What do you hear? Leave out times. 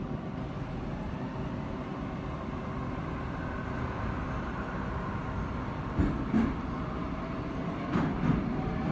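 Metro train pulling away from the station and accelerating into the tunnel, heard from inside the carriage. A steady rumble and hum grows louder while the traction motors' whine rises in pitch.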